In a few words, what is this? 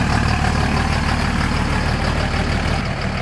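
truck engine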